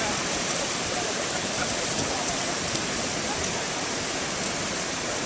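Ocean surf breaking on a beach: a steady rushing wash of waves.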